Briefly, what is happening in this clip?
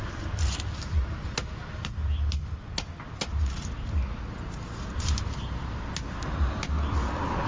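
Large fish knife striking and scraping on a wooden log chopping block while a tilapia is scaled and cut.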